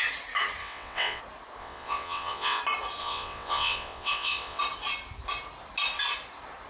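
Metal spoons clinking against stainless steel plates and bowls as several people eat: about a dozen irregular, short ringing clinks.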